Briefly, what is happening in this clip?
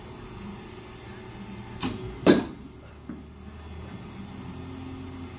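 Baseball bat hitting balls in an indoor batting cage.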